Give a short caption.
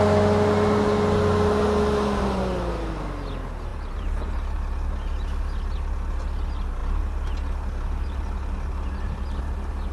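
Volvo L60E wheel loader's diesel engine working on a maize silage clamp: it revs up, runs steadily at high revs and grows loudest as the loader comes down off the clamp and passes close by.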